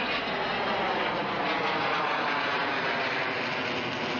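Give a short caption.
Avro Vulcan XH558's four Rolls-Royce Olympus turbojets running at display power as the delta-wing bomber passes overhead.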